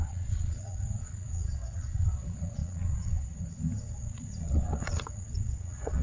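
Forest ambience: a steady high-pitched insect drone over a low rumble, with a few sharp clicks, the clearest about five seconds in and another near the end.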